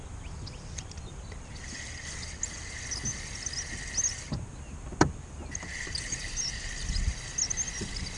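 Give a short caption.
Water lapping against a fishing kayak's hull, with a steady low rumble of wind on the microphone.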